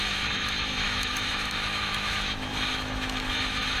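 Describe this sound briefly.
Yamaha Cygnus scooter engine running under way, its low pitch shifting a little with the throttle, under a steady hiss from wind and tyres on the wet road.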